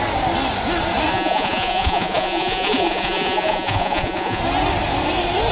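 Several 1/8-scale nitro RC buggy engines running on the track, their whine rising and falling in pitch as the cars accelerate and brake.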